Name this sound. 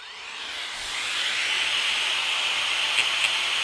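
angle grinder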